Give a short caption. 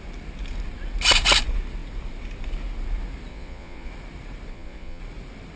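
Airsoft rifle firing.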